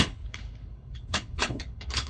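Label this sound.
suppressed rifle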